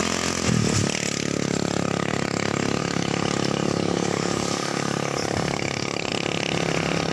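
Motorcycle engine running steadily while riding, with rushing wind and road noise. The engine note dips and shifts briefly about half a second in.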